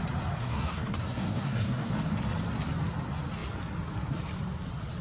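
Steady, high-pitched insect drone over a constant low rumble, with faint ticks now and then.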